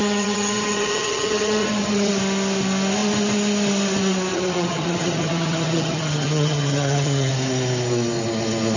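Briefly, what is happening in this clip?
Single-cylinder two-stroke Avenger 85 engine with a CNC cylinder head, running a dyno pull. It idles.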